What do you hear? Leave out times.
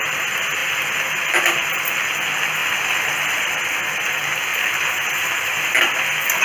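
Chicken and onions sizzling steadily in a metal kadai.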